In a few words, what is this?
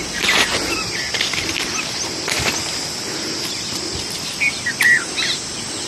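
footsteps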